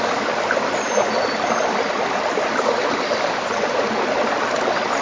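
A creek running: a steady rush of flowing water.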